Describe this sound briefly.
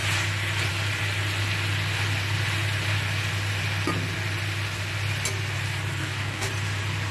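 Pieces of raw banana, papaya and potato sizzling in oil and masala in a metal pan while a metal spatula stirs them, with scattered clicks and scrapes of the spatula against the pan.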